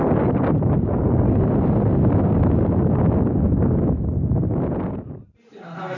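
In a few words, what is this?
wind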